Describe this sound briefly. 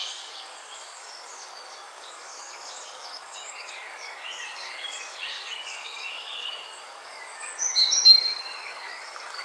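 Lories and lorikeets in a walk-in aviary calling: many short, high chirps and squawks that come in scattered bursts over a steady hiss.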